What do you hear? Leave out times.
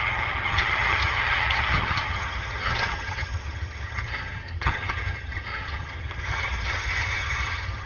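Skis hissing and scraping over packed snow on a steady downhill run.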